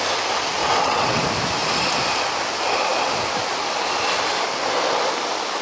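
Steady outdoor background rush, swelling slightly about half a second in.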